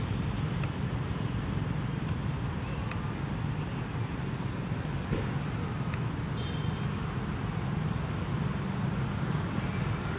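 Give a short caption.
Steady low rumble of background road-traffic noise, even throughout, with a couple of faint sharp ticks late on.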